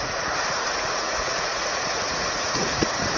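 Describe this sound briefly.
Fast, choppy current of the Arkansas River rushing over its bed, a steady wash of flowing water.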